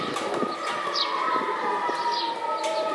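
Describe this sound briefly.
Buchón Gaditano pouter pigeons cooing in a wavering drone.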